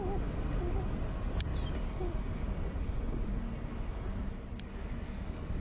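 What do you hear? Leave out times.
Wind rumbling on the camera microphone and tyres rolling on tarmac as a road e-bike is ridden along.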